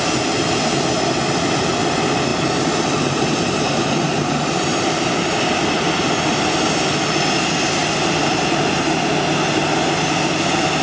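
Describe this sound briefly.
Boeing 737-800's jet turbines running steadily as the aircraft is started on the ground: a loud, even whine with several high steady tones.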